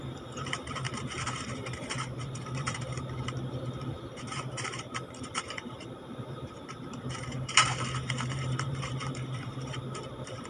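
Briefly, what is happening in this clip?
A wild stripe-throated bulbul fluttering and scrabbling on a wire cage trap, its wings and claws making irregular scratching and rattling.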